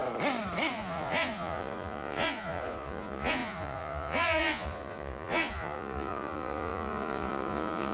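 O.S. Speed Adam Drake edition .21 nitro engine in an HB D817 buggy, revved in a string of short throttle blips. Each blip rises sharply and winds back down, with one longer high burst about halfway through. For the last three seconds the engine settles to a steady idle.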